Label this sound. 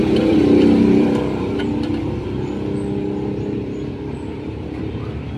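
engine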